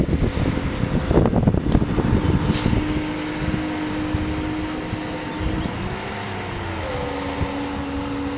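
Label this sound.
outboard motor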